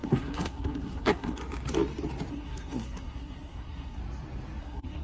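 Hands working the sealed tab of a cardboard laptop box: a few scattered light taps and scrapes on the cardboard, mostly in the first couple of seconds.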